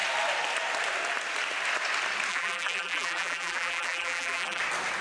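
Audience applauding, a dense, steady clapping that drops away near the end.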